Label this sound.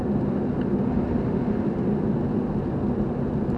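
car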